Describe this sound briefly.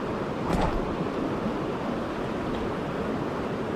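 Fast, shallow glacial meltwater river rushing over gravel, a steady close-up rush of water.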